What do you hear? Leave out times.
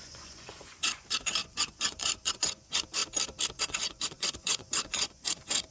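Brake caliper piston tool being turned to push a Toyota Prius front caliper piston back into its bore.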